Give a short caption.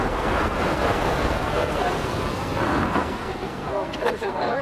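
Wind buffeting the microphone of a wrist-mounted camera during tandem parachute canopy flight.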